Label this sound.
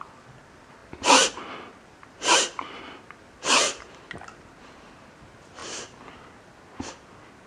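dog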